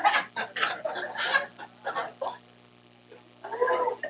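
Laughter in short, choppy bursts that die away after about two and a half seconds, followed by a brief voice near the end.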